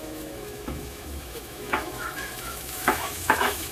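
Chopped herbs, celery and shallot scraped off a wooden cutting board with a wooden spatula into a hot frying pan of masala, beginning to sizzle. From about one and a half seconds in, a quick run of sharp knocks as the board and spatula tap against the pan.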